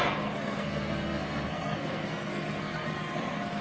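Diesel engine of a Cat 304E mini excavator running steadily, with a brief loud burst of noise right at the start.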